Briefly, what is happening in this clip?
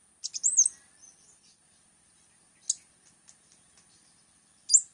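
Cabai gunung (blood-breasted flowerpecker) calling.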